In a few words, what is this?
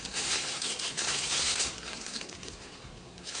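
paper wrapper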